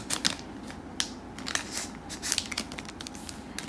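Hands handling trading cards and their plastic packaging or sleeves: irregular small clicks and rustles.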